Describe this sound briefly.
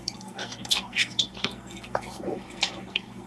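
A person chewing a mouthful of BBQ pulled pork sandwich close to the microphone: faint, irregular mouth clicks and smacks.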